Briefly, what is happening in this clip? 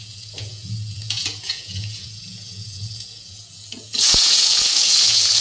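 Chopped potatoes, green capsicum and onions going into hot oil in a nonstick kadai.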